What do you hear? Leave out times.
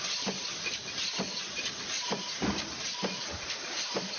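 Mechanical punch press running in production, stamping slinger parts from coil strip stock: a regular, unbroken rhythm of sharp stamping strokes over a constant hiss.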